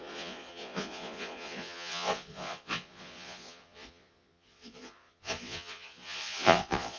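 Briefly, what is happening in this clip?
Paper and plastic rustling and crinkling as a rolled diamond-painting canvas is handled on a felt mat.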